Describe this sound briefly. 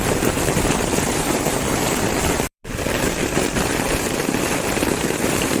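Heavy monsoon rain pouring steadily onto a concrete rooftop terrace, a dense, even hiss of drops.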